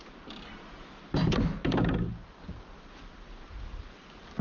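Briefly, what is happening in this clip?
Heavy wooden log being handled and set down: several dull wooden knocks and thumps.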